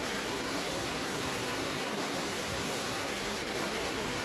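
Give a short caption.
Electric motor and three-blade propeller of an RC Wildcat model in flight, heard from a camera on the wing: a steady propeller hum under heavy wind rush.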